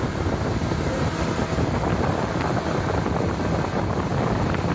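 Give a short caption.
Speedboat under way, its engine running steadily at speed, with wind buffeting the microphone.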